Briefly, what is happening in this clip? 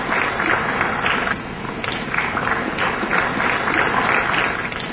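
Audience applauding, many hands clapping at once.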